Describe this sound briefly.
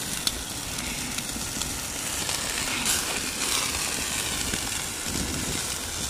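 Sausages and zucchini slices sizzling faintly in wire grill baskets over a charcoal mangal, a steady soft hiss with a couple of small pops from the coals.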